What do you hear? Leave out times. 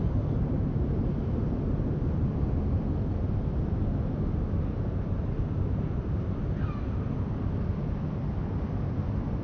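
Steady low rumble of outdoor city background noise, with no clear single event standing out.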